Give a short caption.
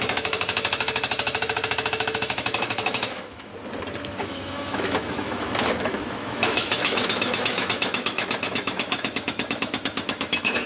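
Epiroc / Atlas Copco MB 1000 hydraulic breaker hammering its chisel into rock, a rapid steady rattle of blows.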